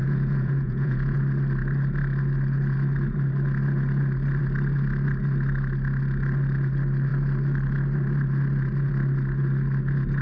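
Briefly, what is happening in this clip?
A 2019 Can-Am Maverick Trail 800's Rotax V-twin engine running under way at a steady pitch and loudness as the side-by-side drives along a trail.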